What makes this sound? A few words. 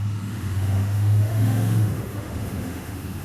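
rumble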